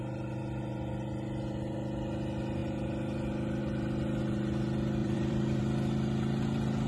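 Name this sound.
tractor engine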